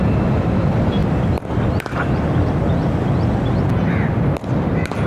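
Cricket ball hit by a bat in net practice: four sharp knocks, in two pairs about half a second apart, over a steady low background noise. Faint bird chirps.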